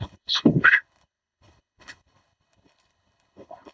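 A person laughing briefly in a few short bursts, all within about the first second.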